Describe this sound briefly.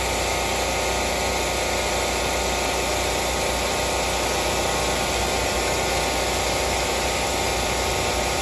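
Engine of an Ariens Mammoth snow-plowing machine running steadily while its blade pushes heavy wet snow.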